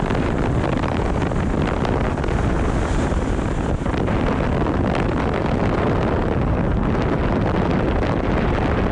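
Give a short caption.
Twin Mercury outboard motors running at towing speed, with heavy wind buffeting on the microphone and the wake's rushing water.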